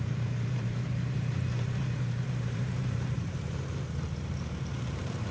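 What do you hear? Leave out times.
Tracked armoured vehicles, including a Challenger 2 main battle tank, driving past on a road: heavy diesel engines running.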